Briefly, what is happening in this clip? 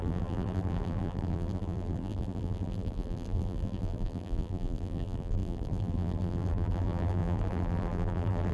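Wind buffeting the microphone of a camera riding under a high-altitude balloon in flight.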